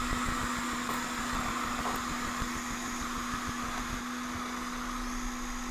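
Hot air rework station blowing while it reflows the solder under a small filter component on a phone logic board: a steady hiss of air with a low hum. Both cut off near the end as the hot air stops.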